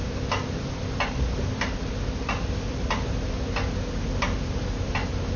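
A utensil clicking against a mixing bowl while tofu and egg are stirred together, about three even strokes every two seconds.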